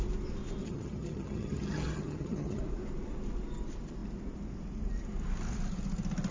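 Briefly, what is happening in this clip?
Steady engine and road noise heard inside a Maruti Swift Dzire's cabin while it drives along a road. There are scattered knocks and a couple of louder swells past the midpoint.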